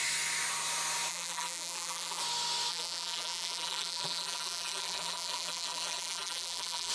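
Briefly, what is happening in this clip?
CNC Bridgeport milling machine running a small end mill through thin sheet aluminum. A steady spindle whine sits under the constant hiss of the coolant spray.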